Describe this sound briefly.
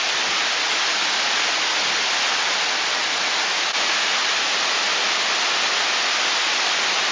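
Fast river water rushing through rapids between boulders.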